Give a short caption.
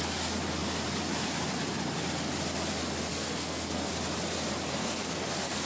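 Patrol boat running at speed: a steady low engine drone under the rush of wake spray along the hull.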